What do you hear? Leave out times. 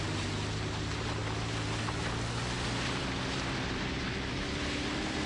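Can-Am Maverick X3 side-by-side's turbocharged three-cylinder engine running under way, with wind buffeting the microphone.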